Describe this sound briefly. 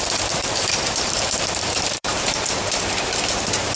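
Chunks of wood burning in a metal fire pit, crackling quietly with scattered sharp pops.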